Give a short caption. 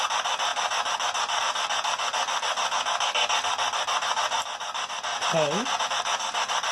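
Spirit box radio sweeping through stations: a steady hiss of static, finely chopped by the rapid station stepping.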